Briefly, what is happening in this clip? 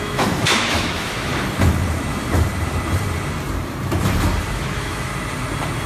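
Garbage truck engine running steadily, with several short, loud hissing bursts breaking in over it.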